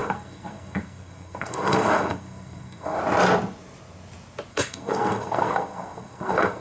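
Plastic K'nex parts of a toy digger model clattering and scraping on a wooden table as the model is handled and its upper body turned, in several short bursts. There is one sharp click a little past four and a half seconds in.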